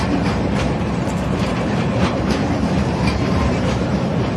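Mini train running along its track: a steady rumble with irregular clacks of the wheels over the rail joints.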